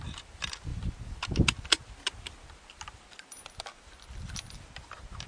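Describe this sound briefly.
Light metallic clicks and handling noises from a bolt-action rifle, with gusts of wind rumbling on the microphone.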